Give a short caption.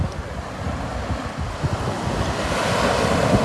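Sea surf washing ashore.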